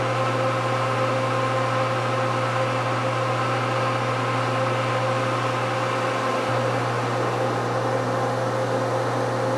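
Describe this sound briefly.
Steady machinery drone.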